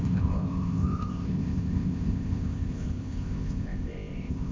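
Cabin noise inside an Emirates Airbus A380 on the ground: the jet engines running at low thrust as a steady low rumble with a constant hum, while the airliner taxis.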